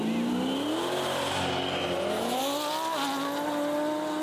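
A twin-turbo Audi R8 and a Chevrolet Camaro launching side by side in a drag race, their engines climbing in pitch at full throttle. The pitch drops twice with upshifts, about a second in and about three seconds in.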